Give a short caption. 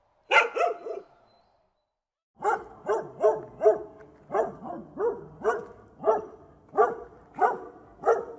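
A dog barking.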